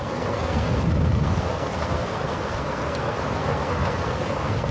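Wind outdoors, heard as a steady rushing hiss on the microphone with a low gust about a second in.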